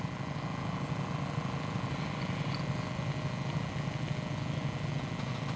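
Racing lawnmower engines running steadily.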